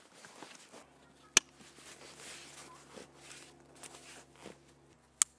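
Rustling of a heavy backpack's shoulder straps and hip-belt webbing being pulled tight, with two sharp clicks, one about one and a half seconds in and one near the end.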